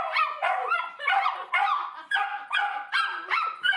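Dachshund barking excitedly in a rapid string of short, high-pitched barks, about three or four a second.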